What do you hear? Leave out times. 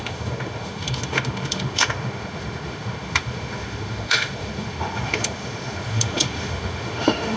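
Scattered, irregular light clicks and taps of a screwdriver working on metal fasteners and parts in an engine bay.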